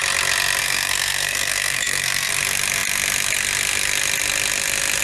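DeWalt 20V cordless impact driver running steadily under load, driving a long log screw down through a 6x6 cedar log into the log beneath.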